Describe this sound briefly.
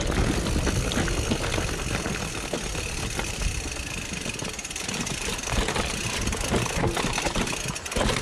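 Mountain bike descending a rough, rocky dirt singletrack: continuous rolling and rattling noise from the tyres, frame and drivetrain, with many short knocks as the wheels strike rocks and roots.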